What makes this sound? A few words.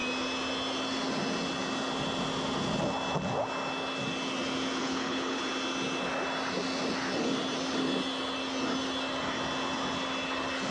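electric motor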